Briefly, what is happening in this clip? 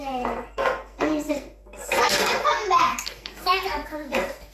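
Children's voices talking, in short phrases with brief pauses between them.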